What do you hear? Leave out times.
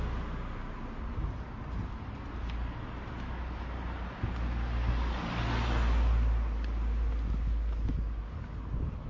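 Town street traffic.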